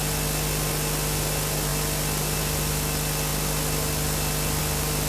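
Steady mains hum with faint hiss, the background noise of an old videotape soundtrack. Nothing else is heard.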